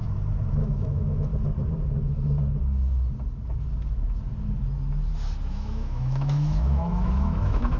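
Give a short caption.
BMW M2's turbocharged straight-six, with a modified aftermarket exhaust, heard from inside the cabin on the move.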